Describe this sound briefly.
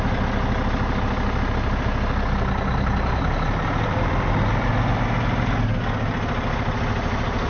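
Diesel engine of a 2021 International LoneStar truck tractor idling steadily.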